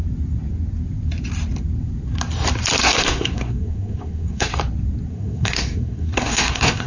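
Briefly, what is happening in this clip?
Plastic snack packets crinkling in short irregular bursts as they are picked up and handled, over a steady low room hum.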